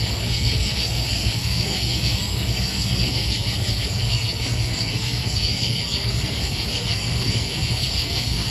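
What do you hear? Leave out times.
A chorus of night insects chirring steadily in fast, even pulses, with a faint low hum underneath.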